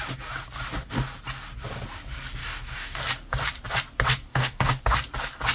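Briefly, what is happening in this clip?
Hands rubbing and smoothing down a piece freshly stuck on with double-sided tape.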